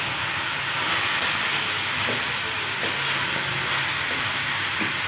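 Steady sizzling hiss of fenugreek leaves and potato cooking in a kadhai, with a few light clicks and scrapes of a metal spatula stirring them.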